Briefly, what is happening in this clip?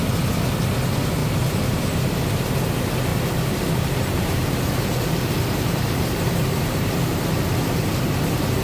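Rice mill machine running steadily while milling rice: a loud, even machine hum with a rushing noise as the grain pours through its chute into a bucket.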